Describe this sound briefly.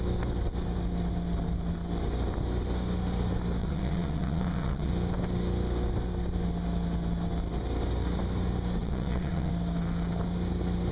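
Tow boat's engine running steadily at skiing speed.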